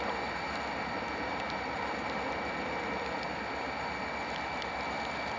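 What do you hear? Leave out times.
Diesel freight locomotives passing close by with their engines running loud and steady under power. The sound swells.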